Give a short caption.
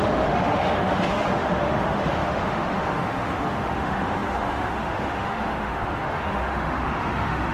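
Scania fire engine's diesel engine pulling away.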